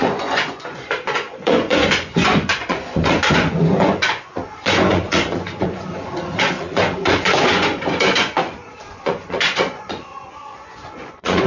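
Wooden bed slats clattering and knocking against each other and the bed frame as they are handled and laid onto the bed's metal slat rail: a dense run of irregular knocks, easing off briefly near the end.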